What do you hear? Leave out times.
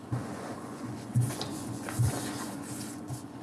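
A man settling at a desk and handling papers close to a desk microphone: paper rustling and several light knocks and bumps on the bench over a steady hum.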